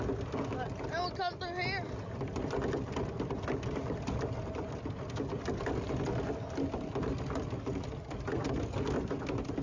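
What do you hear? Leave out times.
E-Z-GO golf cart driving over a dirt track: a steady running rumble with the body knocking and rattling over bumps.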